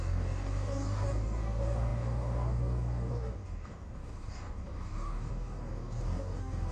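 A motor vehicle engine running, a steady low rumble that drops off sharply about three seconds in and carries on more faintly.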